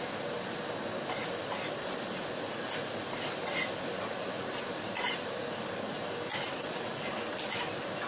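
A metal slotted spatula clinks and scrapes against a frying pan about eight times, lifting out halved boiled eggs frying in oil. Under it is a steady sizzle of hot oil.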